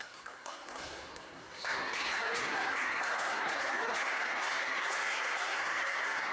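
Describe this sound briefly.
Table tennis ball clicking off bats and table in a rally.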